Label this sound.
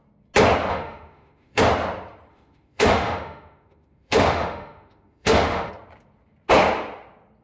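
pistol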